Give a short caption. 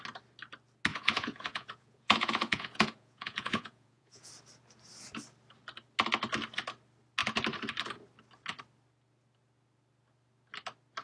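Typing on a computer keyboard.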